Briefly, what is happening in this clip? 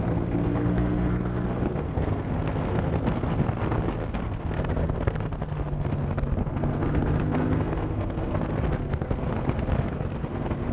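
Yamaha MT-07's parallel-twin engine running hard at speed, its pitch climbing and falling back several times, with wind rushing over the microphone.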